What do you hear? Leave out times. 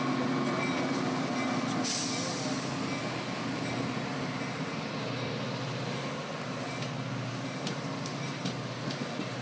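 Metra train's bilevel passenger cars rolling past close by, their wheels rumbling on the rails.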